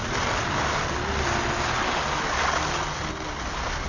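Skis sliding and scraping steadily over packed snow on a fast downhill run, mixed with wind rushing over the microphone.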